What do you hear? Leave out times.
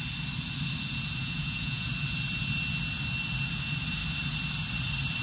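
F/A-18 Hornet's twin General Electric F404 turbofans running at taxi power: a steady high whine over a low rumble, growing slowly and evenly louder as the jet taxis closer.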